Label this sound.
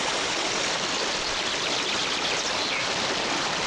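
rushing water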